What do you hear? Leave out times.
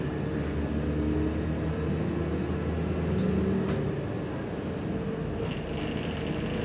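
MAZ 105.065 articulated city bus riding along, heard from inside: the diesel engine and drivetrain running, their pitch slowly rising and falling as the bus speeds up and slows, over road noise and body rattle. A few sharp knocks.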